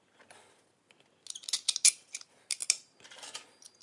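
Light metallic clicks and scrapes from a drilled brass disc and small metal parts being handled by hand, faint at first and then a quick irregular run of sharp clicks from about one and a half seconds in.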